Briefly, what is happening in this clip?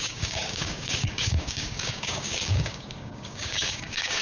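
Sacred Destiny Oracle card deck being shuffled by hand.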